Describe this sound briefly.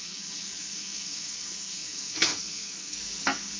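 Diced onion and ginger frying in hot oil in a stainless steel pot: a steady sizzle that starts suddenly, with a utensil knocking against the pot a handful of times as it is stirred.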